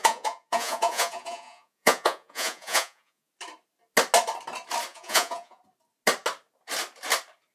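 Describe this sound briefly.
Nerf Retaliator spring-powered dart blaster being primed and fired over and over: runs of sharp plastic clacks, with plastic cups clattering as darts knock them off a stacked pyramid.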